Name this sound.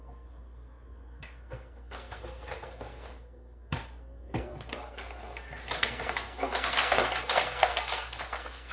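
bag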